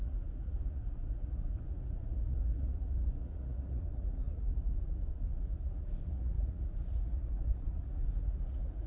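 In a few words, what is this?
siren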